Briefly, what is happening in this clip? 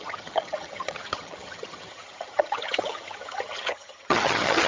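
Small birds chirping in series of short, high repeated notes over a soft background hiss.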